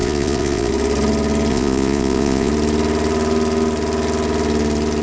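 Kawasaki GPX750R's inline-four engine idling steadily; the engine note shifts slightly about a second in.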